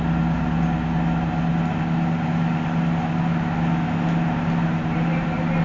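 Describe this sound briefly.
Steady low machine hum, even throughout.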